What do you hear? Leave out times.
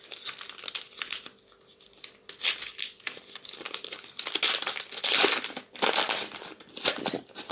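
Foil football-card packet being torn open and crinkled by hand.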